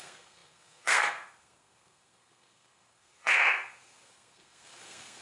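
Two sharp ritual hand claps (kashiwade) by a Shinto priest praying before the altar, about two and a half seconds apart, each trailing off in a short echo from the wooden hall. The claps call on and greet the kami during the prayer.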